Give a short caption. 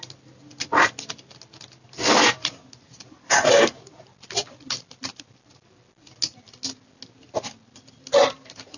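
Mirror cube's plastic layers being turned by hand: faint, scattered clicks and short rasping scrapes.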